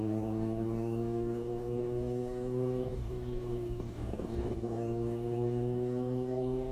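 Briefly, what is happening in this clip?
Kawasaki ZX-10R's inline-four engine running under light throttle on the road, its pitch climbing slowly as the bike gathers speed.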